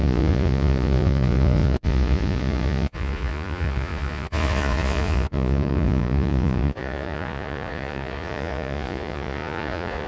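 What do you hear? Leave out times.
Steady road traffic noise from passing motor vehicles.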